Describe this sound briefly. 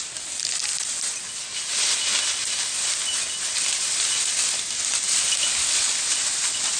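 Dry grass and scrub rustling and crackling, with scattered sharp twig snaps, as someone moves through the undergrowth.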